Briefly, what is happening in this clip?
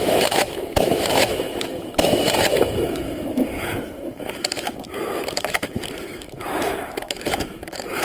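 Repeated sharp gunshots, irregularly spaced and dozens in all, over the scuff and rattle of a shooter moving on foot with a long gun.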